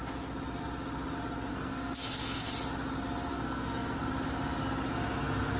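Gravity-feed paint spray gun giving one short burst of hiss, under a second long, about two seconds in, over a steady machine hum.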